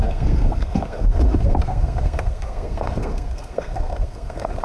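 Wind rumbling on the microphone aboard a small fishing boat, with a few light knocks and clicks scattered through it.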